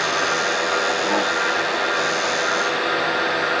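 Milling machine running with an indexable shell end mill face-milling a raw potato: a steady machine whine with several held tones over a noisy hiss. The cut is deep for the cutter.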